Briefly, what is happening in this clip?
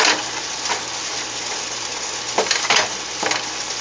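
Plastic spatula stirring asparagus in a pan of simmering garlic sauce: a few sharp clacks and scrapes against the pan.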